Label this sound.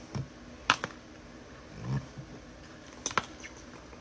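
spoon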